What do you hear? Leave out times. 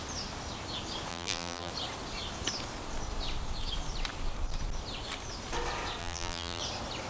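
Inline skate being laced and its straps and ratchet buckles fastened, with sharp clicks scattered throughout, while small birds chirp in the background.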